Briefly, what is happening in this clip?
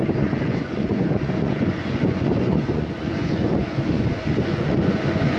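Jet airliner engines running at an airport apron, a loud steady noise with a low hum and a high whine that slowly rises and falls.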